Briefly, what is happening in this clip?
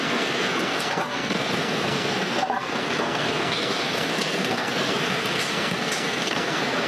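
Food-factory processing line running: a steady, dense mechanical clatter from conveyors carrying metal trays of rice.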